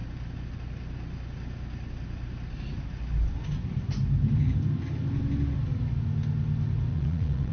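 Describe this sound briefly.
City bus heard from inside the cabin: a low running hum while it stands.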